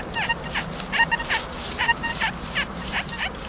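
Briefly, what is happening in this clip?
Metal detector signal tones: repeated short beeps of one fixed pitch, with some sliding tones, coming irregularly as the coil is swept over targets in the ground. Light clicks and rustling run underneath.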